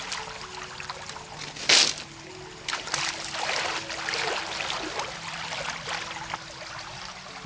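Water sloshing and splashing as a person wades through a muddy canal, with one louder splash about two seconds in.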